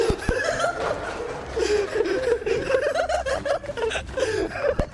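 A man laughing in a run of short chuckles, with a few sharp knocks near the start and again near the end.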